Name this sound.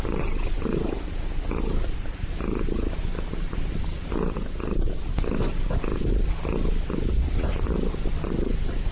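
cat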